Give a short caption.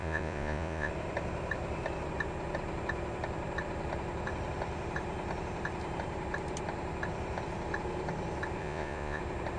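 Scania R620's V8 diesel engine running steadily as the truck drives, heard from inside the cab.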